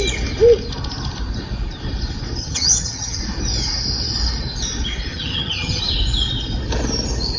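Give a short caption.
Wild birdsong played back through a laptop's speakers: many high chirps and trills from several birds.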